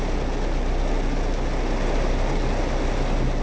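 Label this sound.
rain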